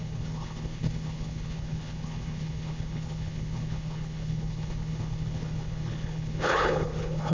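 A faint, steady low hum, with a sharp audible breath about six seconds in.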